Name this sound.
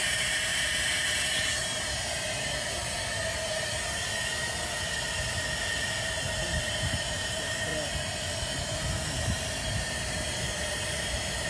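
hiss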